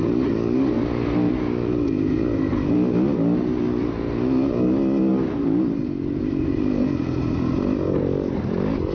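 2019 Yamaha YZ250FX dirt bike's 250 cc four-stroke single-cylinder engine running under way on a trail ride. Its revs rise and fall continuously as the throttle is worked.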